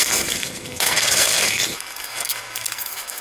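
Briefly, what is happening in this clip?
A plastic parts bag crinkling as it is handled.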